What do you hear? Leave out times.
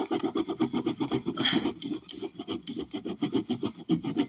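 Large kitchen knife sawing back and forth through a plastic water bottle, a fast, steady run of many quick scraping strokes.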